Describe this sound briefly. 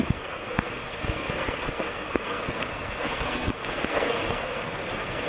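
Water rushing and sloshing around a rider sliding down a water slide tube, heard close up on a camera carried by the rider.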